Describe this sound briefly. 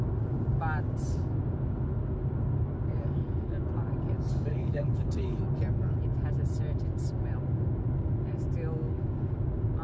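Steady road and engine rumble inside the cabin of a moving car, with voices talking now and then.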